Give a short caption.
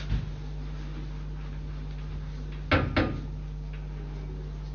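A person rolling over from front to back on a padded treatment table.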